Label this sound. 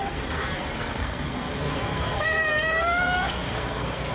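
cat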